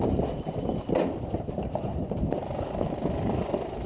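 Footsteps crunching on gravel with gear rattling and rubbing on the camera wearer as he moves, a jumble of irregular short knocks, with a sharper knock about a second in.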